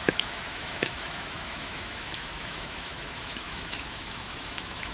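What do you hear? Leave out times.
Light rain in woodland: a steady soft hiss with scattered, irregular drops tapping on wet leaves, a few of them clearly louder.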